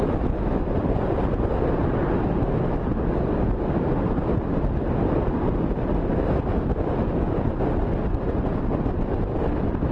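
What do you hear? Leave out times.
Steady wind rush buffeting the microphone of a camera mounted on the bonnet of a car cruising on an open road, mixed with constant road noise and no distinct engine note or events.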